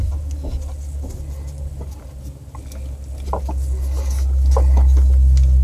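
Red vinyl electrical tape being pulled off the roll and wrapped around wire connectors, with small crackles and short squeaks, over a steady low hum that gets louder about two thirds of the way through.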